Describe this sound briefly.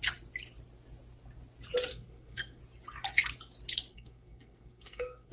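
A hand swishing and squeezing thin raw potato slices in a bowl of water to rinse them: irregular small splashes, drips and wet squishes, scattered through the whole stretch.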